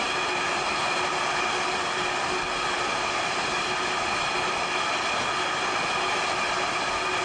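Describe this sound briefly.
Container flat wagons of a long intermodal freight train rolling past on the track: a steady rolling noise of wheels on rails, with steady ringing tones over it.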